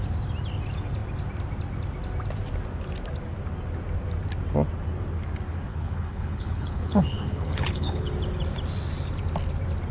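Steady low rush of flowing stream water, with scattered faint high chirps and a couple of brief knocks or splashes in the second half.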